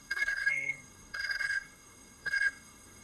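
Homemade Arduino blue box in IMTS ANI mode sending digits by hand-keyed presses. There are three short bursts, about a second apart, of two high tones in quick alternating pulses: the pulse coding that spoofs a mobile phone's ID number to the base station.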